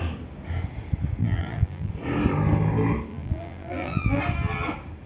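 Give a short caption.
A pig grunting several times in separate short bursts.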